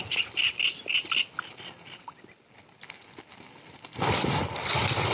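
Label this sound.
fishing reel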